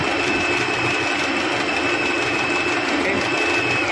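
Merritt 1409 electric sewing machine running steadily at speed with a high whine, stitching a zigzag edge. It stops abruptly just before the end.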